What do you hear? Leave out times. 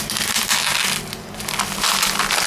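Plastic courier mailer bag being slit with a utility-knife blade and opened by hand.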